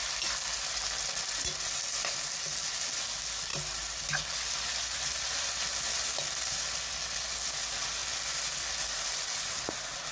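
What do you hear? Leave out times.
Madre cacao (kakawate) flowers and canned sardines sizzling steadily in a metal wok, with a metal spoon scraping and clicking against the pan as they are stirred.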